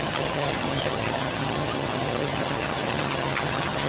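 Dry-erase marker writing a word on a whiteboard, a few faint short strokes over a steady background hum.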